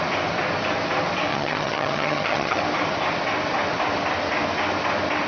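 Continuous fish fryer running: frying oil sizzling steadily over the hum of the machine.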